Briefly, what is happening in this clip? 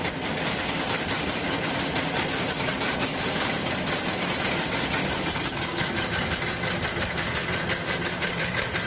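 Automatic wire-coiling ring machine running steadily, coiling and cutting steel wire into 10 mm chainmail rings with a fast, even mechanical clatter.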